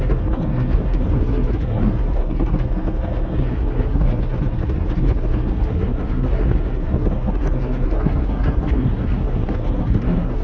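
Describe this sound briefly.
Steady, loud wind buffeting on the microphone of a motorcycle riding at highway speed, a low rushing roar with no let-up.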